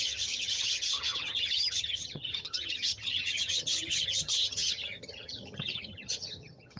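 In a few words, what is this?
budgerigar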